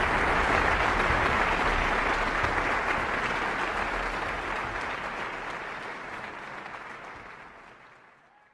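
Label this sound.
audience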